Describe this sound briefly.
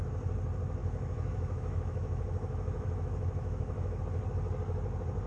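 Tugboat's diesel engines running steadily while it works a barge.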